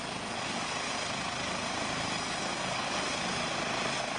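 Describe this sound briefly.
Eurocopter EC135 air-rescue helicopter running at high power.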